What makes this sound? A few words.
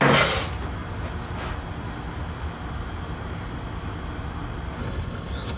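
spoon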